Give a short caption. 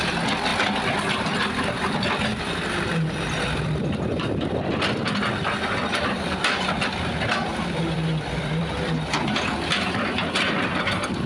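Diesel engines of a Hitachi hydraulic excavator and dump trucks running, a loud continuous engine drone that swells now and then.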